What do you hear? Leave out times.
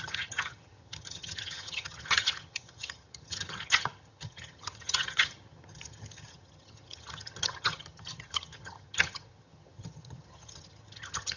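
Hands squeezing and kneading clear pink slime full of small beads.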